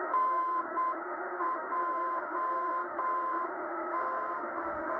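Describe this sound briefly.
Morse code (CW) signal on 4251 kHz received on a Tecsun H-501x shortwave radio in upper sideband mode: a keyed beep tone of dots and dashes over steady band hiss and static.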